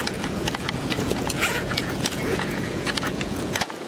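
Handling noise from a camera or phone being jostled and rubbed right against the microphone: a low rumble with many short knocks and clicks.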